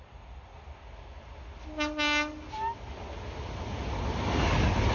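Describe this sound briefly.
British Rail Class 37 diesel locomotives with English Electric V12 engines, approaching and passing close by at speed.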